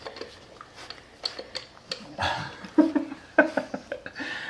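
Light clicks and taps from a screwdriver working at a motorcycle's side cover, then, from about halfway, a few short, quiet vocal sounds.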